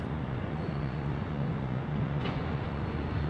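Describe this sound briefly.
Steady city street noise: traffic on a wide avenue, with a constant low hum and no single event standing out.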